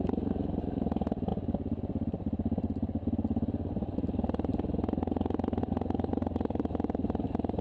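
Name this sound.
motorcycle engine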